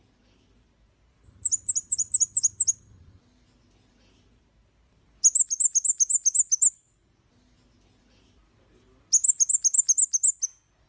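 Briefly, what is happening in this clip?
Red-headed flowerpecker (kemade kepala merah) singing.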